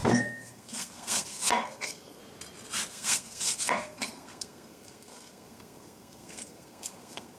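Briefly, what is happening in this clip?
Kitchen knife slicing a hard peeled apple on a wooden cutting board: the blade crunches through and knocks on the board in separate strokes with pauses between.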